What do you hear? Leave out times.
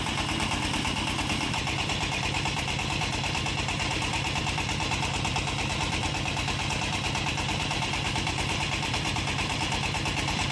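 Engine of a small portable water well drilling rig running steadily with an even, rapid beat, driving the rig as it drills.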